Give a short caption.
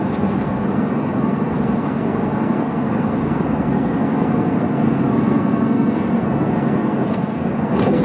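The Cummins ISM inline-six diesel of a 2010 MCI D4500CL coach running steadily at highway speed, with road noise, heard from inside the passenger cabin.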